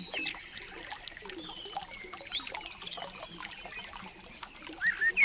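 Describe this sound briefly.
Small woodland stream trickling and splashing over rocks, with small birds chirping and singing over the water.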